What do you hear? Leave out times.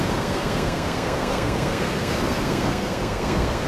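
Sea waves breaking on shore rocks: a steady surf wash that swells and ebbs.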